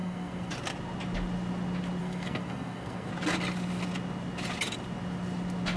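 A steady low hum with three short, faint clicks of small watchmaking tools and parts being handled on the work mat.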